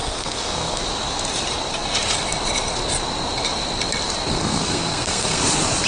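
Outdoor ambience with a steady high insect drone, broken by a few light clicks and knocks as pieces of split wood are laid on the salt-covered pan, and a short falling chirp near the end.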